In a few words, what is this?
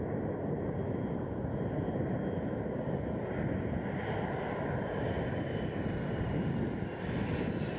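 jet airliner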